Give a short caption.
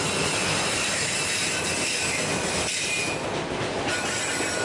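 Autorack freight cars rolling past with a steady rumble and rattle.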